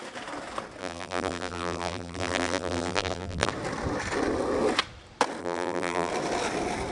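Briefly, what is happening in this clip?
Skateboard wheels rolling on pavement, a continuous gritty rumble, broken by several sharp wooden clacks of the board striking the ground.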